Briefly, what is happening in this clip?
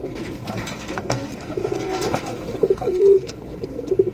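Domestic pigeons cooing in a small loft: low, wavering coos repeated throughout. A few brief louder rustles come through.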